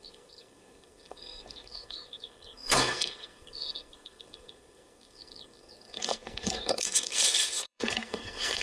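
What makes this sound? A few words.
gunshot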